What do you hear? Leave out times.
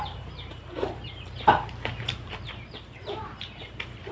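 Eating rice with the fingers: short clicks and smacks of chewing and of fingers mixing rice on a plate, mixed with chickens clucking.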